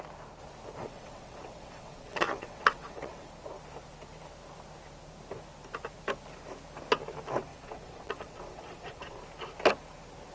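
Rubber wiring boot being worked back into its hole in a car's hatch with a screwdriver: scattered clicks and taps of the tool and rubber against the hatch, the loudest about two and a half seconds in and near the end, over a steady low hum.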